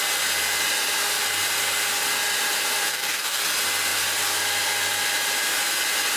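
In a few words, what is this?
hair dryer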